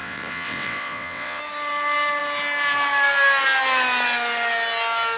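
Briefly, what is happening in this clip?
Radio-controlled model airplane's engine running with its propeller overhead, its pitch rising and falling as the plane passes and turns.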